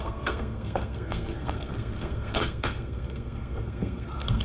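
A cardboard trading-card box and its foil packs being handled on a desk: scattered taps and knocks, with two sharp clicks close together about two and a half seconds in.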